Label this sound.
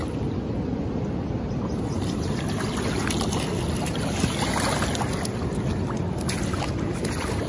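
river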